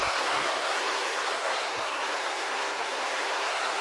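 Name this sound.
river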